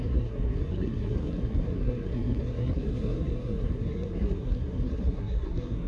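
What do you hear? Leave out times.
Motorcycle engine running on the move, its pitch slowly rising and falling, under a loud, steady low rumble.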